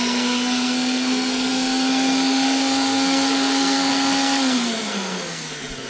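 Electric mixer grinder with a steel jar grinding a wet mint and coriander chutney paste. It runs at a steady, high whine that creeps slightly up in pitch, then is switched off about four and a half seconds in and winds down with a falling pitch.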